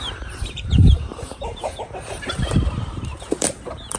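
Young chickens peeping and clucking in short, scattered chirps. A loud low thump about a second in and a sharp click near the end.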